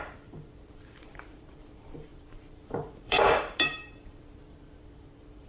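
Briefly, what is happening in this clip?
A spatula knocking against a glass mixing bowl while dough is mixed in it.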